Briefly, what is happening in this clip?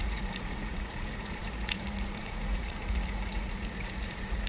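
Underwater ambience over a rocky reef: a steady low rumble and faint hum with scattered sharp clicks and crackling throughout.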